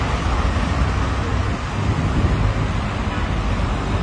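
City street traffic, cars driving past close by, with wind rumbling on the phone's microphone.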